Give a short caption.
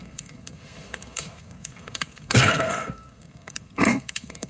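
Wood fire crackling in a steel fire pit, with many small sharp snaps and a few louder pops.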